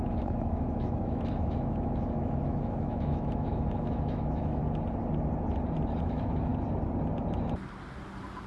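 Steady engine and road rumble heard from inside a moving vehicle. It cuts off suddenly about seven seconds in, leaving a much quieter outdoor street sound.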